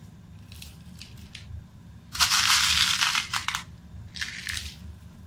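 Slow-release fertilizer granules being poured into an orchid pot, a rustling, crunching burst of about a second near the middle, with a few shorter rustles before and after.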